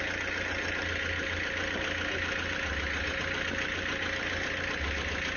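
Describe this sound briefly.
Band sawmill machinery running steadily with an engine-like hum, the saw not audibly cutting.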